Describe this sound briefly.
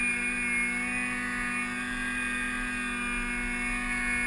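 Snowmobile engine running hard at a nearly steady pitch as the sled ploughs through deep powder snow.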